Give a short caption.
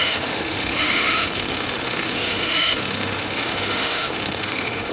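Bench belt sander running with its motor humming steadily.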